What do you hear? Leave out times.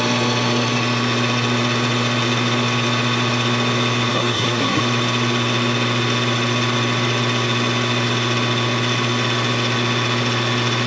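Metal lathe running steadily at speed, its spindle and drive giving an even whine with several constant tones while the tool turns down a small steel lifter blank and curls off chips.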